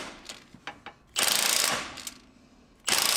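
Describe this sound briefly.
Impact wrench running a flag nut onto the track bar's axle-side bolt.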